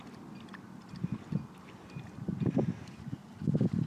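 A dog lapping water from a muddy puddle: a run of quick, wet laps that starts faint about a second in and grows louder and faster toward the end.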